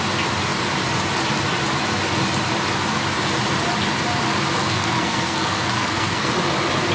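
Tap water pouring in a steady stream into a large wok filled with water and raw pork pieces, splashing on the surface.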